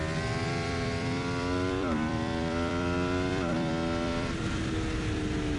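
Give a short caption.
Aprilia RSV4 RF's V4 engine at race pace under the rider.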